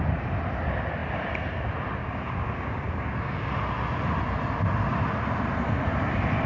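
Distant jet noise from a KLM Airbus A330-300's twin General Electric CF6 turbofans at takeoff power as the airliner climbs out: a steady, even rumble that swells slowly. Light wind buffeting on the microphone.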